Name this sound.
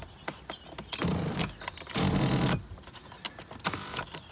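power seat motor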